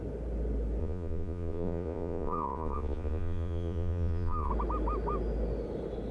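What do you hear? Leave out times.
Zebra dove (perkutut) cooing.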